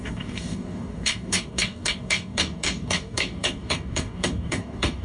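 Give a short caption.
Electric drill boring into a forged steel piece held in a vise, its motor whining in two long runs with a short pause between.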